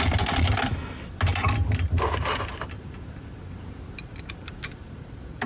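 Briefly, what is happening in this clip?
Electric screw gun driving screws into a slide projector's housing.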